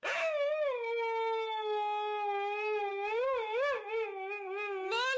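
Husky howling: a cry that breaks off right at the start, then after a short silence one long, wavering howl that rises again in pitch near the end.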